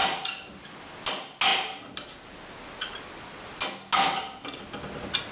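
Hammer striking a pin punch to drive old rivet pieces out of a steel sickle-bar blade strip held in a vise. Three pairs of sharp metallic blows, each a light tap then a harder strike, with brief ringing; the loudest strike comes about three and a half seconds in.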